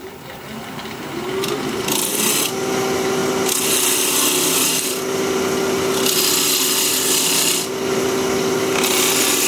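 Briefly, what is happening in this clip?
Wood lathe running with a steady motor hum while a hand-held turning tool cuts the outside of a spinning unopened pine cone, each cut a hissing scrape as shavings come off.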